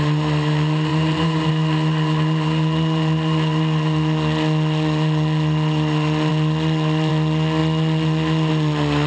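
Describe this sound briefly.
Quadcopter's electric motors and propellers buzzing steadily in flight, heard up close from the camera mounted on the craft.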